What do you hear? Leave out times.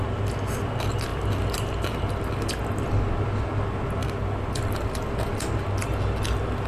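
Close-miked eating sounds: soft chewing and small wet mouth clicks as rice mixed with dal is eaten by hand, over a faint steady hum.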